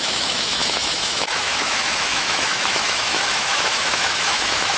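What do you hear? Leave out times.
Running water splashing over rocks and leaves.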